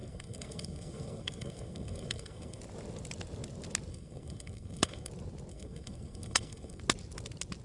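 Wood fire burning in a fire pit: a steady low noise of the flames with scattered sharp crackles, and a few louder pops, one about five seconds in and two more near the end.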